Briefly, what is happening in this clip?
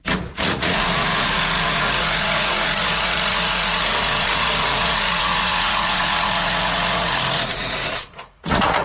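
A few light knocks.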